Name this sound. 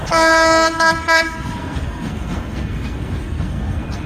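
train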